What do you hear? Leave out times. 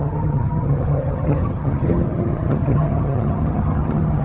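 Rubber-tyred people-mover train accelerating away from a station.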